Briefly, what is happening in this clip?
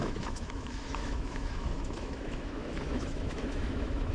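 Mountain bike rolling down a dirt and gravel trail: knobby tyres running over the ground and the bike rattling over bumps, with a deep rumble under it all.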